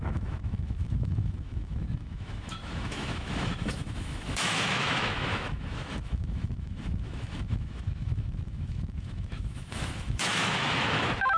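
Two mortar rounds fired about six seconds apart, each a sudden loud launch report followed by about a second of rushing echo, over a steady low rumble.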